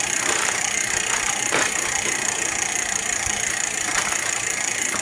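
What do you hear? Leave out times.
Upside-down mountain bike's rear wheel spinning.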